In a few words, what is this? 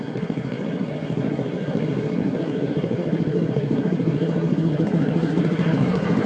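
locomotive engine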